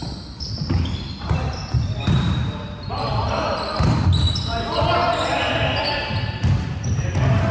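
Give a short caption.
Indoor volleyball rally: the ball is struck repeatedly with sharp smacks, and players shout calls. Everything echoes in a large sports hall.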